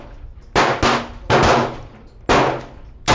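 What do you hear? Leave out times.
Gunfire from several shooters.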